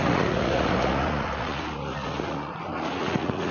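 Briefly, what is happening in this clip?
Small motorcycle engines passing close by one after another.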